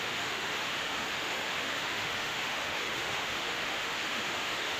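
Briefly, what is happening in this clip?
Heavy rain falling steadily and streaming off a roof's edge onto the ground.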